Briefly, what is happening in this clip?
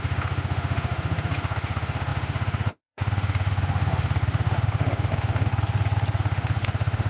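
Motorcycle engine running steadily under the riders on a dirt forest track, with an even, fast pulsing beat.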